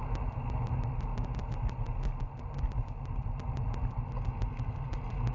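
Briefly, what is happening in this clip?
Wind buffeting the microphone of a bicycle-mounted action camera at road-riding speed: a loud, steady low rumble with road and tyre noise beneath, broken by a few brief clicks.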